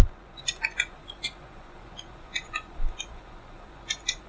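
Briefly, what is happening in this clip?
Computer keyboard typing in short bursts of key clicks.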